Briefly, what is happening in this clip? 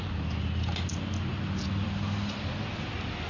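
A double-decker bus on the move, heard from inside.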